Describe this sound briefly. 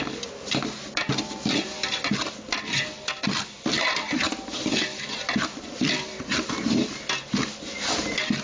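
A long-handled metal ladle scraping and knocking against a large metal pot as oil-roasted semolina is stirred.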